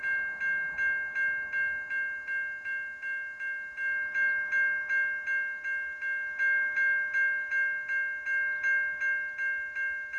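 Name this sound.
crossing bell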